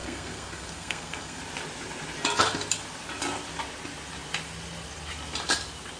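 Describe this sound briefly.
Oil sizzling steadily in an iron kadai as onion pakodas deep-fry, with repeated sharp clinks and scrapes of a perforated steel skimmer against the pan and a steel bowl as the cooked fritters are lifted out.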